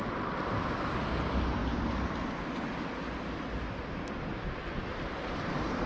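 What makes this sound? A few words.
wind noise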